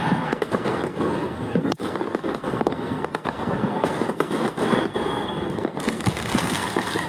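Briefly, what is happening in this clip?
Diwali fireworks and firecrackers going off all around at once: a dense, continuous crackle of many overlapping bangs and pops, with a few short high whistles mixed in.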